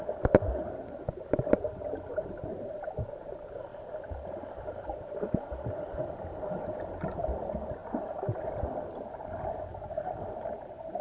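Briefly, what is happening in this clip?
Underwater sound heard by a submerged camera.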